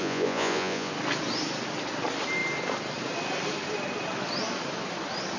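Steady high-pitched insect trill, like a cricket, going without a break. Over it come a few sharp clicks and some brief rising chirps.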